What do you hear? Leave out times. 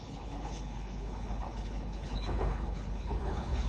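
Kochi Metro train running along its track, heard from inside the car: a steady rumble of wheels and running gear with rattling noise above it.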